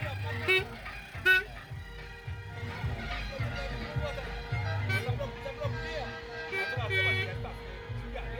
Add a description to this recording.
20200626 vers 21h passage du cortège au bord du petit lac, CILAOS